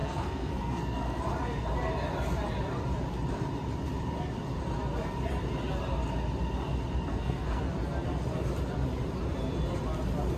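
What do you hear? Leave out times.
Alstom Movia R151 metro train running at steady speed, heard from inside the car: a continuous low rumble of wheels on rail with a steady whine from the electric drive above it.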